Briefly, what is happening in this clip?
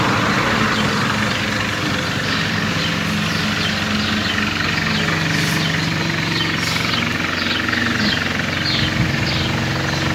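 A steady low engine drone from an unseen motor.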